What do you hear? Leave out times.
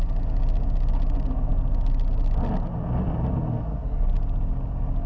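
Sea-Doo GTI 130 jet ski's three-cylinder four-stroke engine running steadily at low speed, heard up close from a camera mounted on the craft.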